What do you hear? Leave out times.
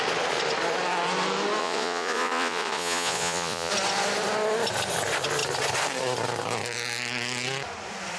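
Rally cars, among them a Hyundai i20 N Rally1, at full throttle on tarmac stage roads, their turbocharged engines revving hard. The pitch climbs and drops with each gear change.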